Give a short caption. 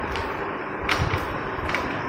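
Hands pressing and folding paste-coated colocasia leaves on a wooden board: scattered light taps and soft leafy rustles, irregular, over a steady low hiss.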